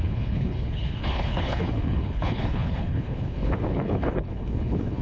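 Passenger train coaches rolling along the track, heard from an open coach door: a steady low rumble of wheels on rail with wind on the microphone, broken by a few sharper rattles and clacks.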